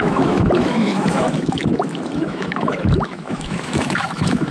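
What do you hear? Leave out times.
Irregular rustling, swishing and scuffing of a person moving on foot through reeds at the water's edge, with scattered small knocks.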